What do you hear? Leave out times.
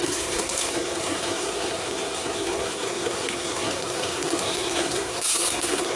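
Hand-worked metal idiyappam press squeezing rice-flour dough out as strings: scattered clicks and two short scrapes, over a steady hum.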